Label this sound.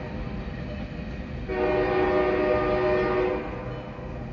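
train horn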